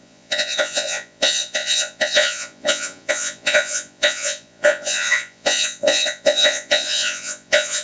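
A utensil scraping the inside of a small stainless steel pot, scraping out the last melted chocolate in quick strokes about twice a second, each with a faint metallic ring. It starts about half a second in.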